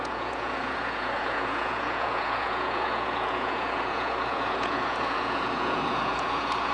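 Diesel railcar engine and running noise heard from inside the passenger cabin as the train pulls away from a station, a steady drone growing gradually louder.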